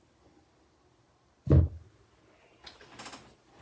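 A single sharp thump about two seconds in: a paint-covered canvas being set down flat on the table. Otherwise near quiet, with a few faint short sounds near the end.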